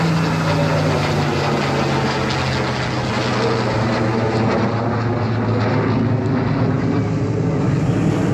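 An F-22 Raptor and a P-51 Mustang flying past together in formation: loud, continuous aircraft engine noise with a steady drone whose pitch slowly falls as they pass.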